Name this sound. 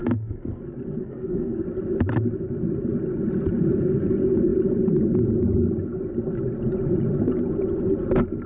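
boat motor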